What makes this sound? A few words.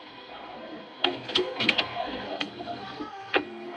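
laser printer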